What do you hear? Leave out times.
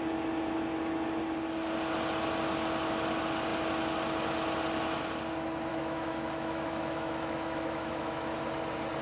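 Vehicle engine running at idle with a steady humming tone over a hiss.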